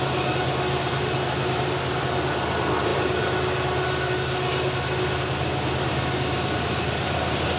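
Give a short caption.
Diesel locomotives led by an EMD SD70MAC pulling a loaded 125-car coal train upgrade under heavy load.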